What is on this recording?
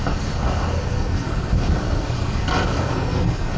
Sound effects > Other
Sound Problem Solved
Pay no mind to the bad sound tech, it mostly just had good comedic timing and I wanted to share.
Blooper, Misery